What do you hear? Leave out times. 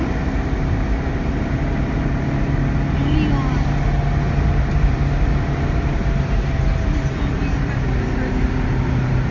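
Steady road noise heard from inside a moving car's cabin: the engine running and the tyres rolling on the highway, with the engine note drifting slowly up and down.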